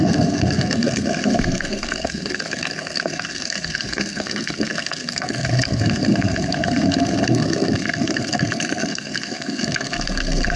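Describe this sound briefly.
Underwater coral-reef ambience: a dense, steady crackle of countless tiny clicks.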